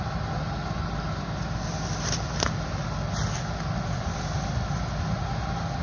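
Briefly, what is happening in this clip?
Off-road 4x4's engine running steadily and hard while the vehicle sits stuck in mud.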